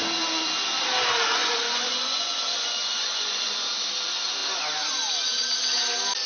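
Electric machine polisher running steadily, its foam pad buffing the dull paint on a car's hood.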